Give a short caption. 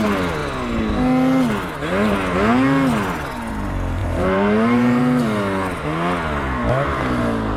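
Ski-Doo 850 two-stroke twin snowmobile engine revving up and down in quick, repeated throttle bursts, pushing through deep powder.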